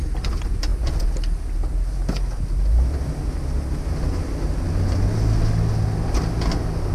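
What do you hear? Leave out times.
Jeep Wrangler TJ's 4.0-litre inline-six running as the Jeep drives slowly along a street, heard from inside the cabin as a loud low rumble of engine and road noise.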